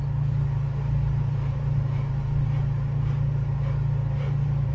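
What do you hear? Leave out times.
A steady low mechanical hum from a running machine.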